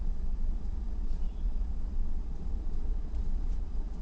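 Scania R500's V8 diesel engine running steadily, heard from inside the truck's cab as an even, low rumble.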